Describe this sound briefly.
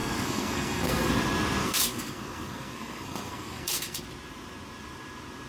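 Automatic garbage-bag-roll shrink-wrapping machine running with a steady mechanical hum and a thin steady high tone.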